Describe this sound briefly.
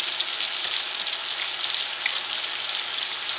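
Fresh Atlantic sea scallops searing in hot fat in a stainless steel skillet: a steady sizzle with fine crackling pops.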